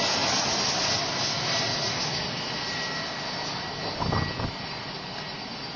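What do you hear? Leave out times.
Boeing 737-600's CFM56 jet engines whining loudly as the airliner passes close on landing approach.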